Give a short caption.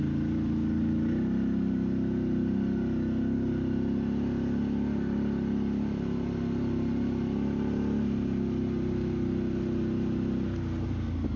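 ATV engine running under changing throttle, its pitch dipping and rising again a few times as the rider eases off and accelerates.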